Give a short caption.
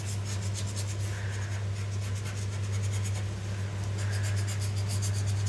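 A graphite pencil scratching across paper in many quick, short sketching and shading strokes, over a steady low hum.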